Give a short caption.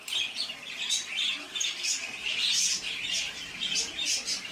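Caged domestic canaries chirping and singing in quick, high-pitched trills without a break.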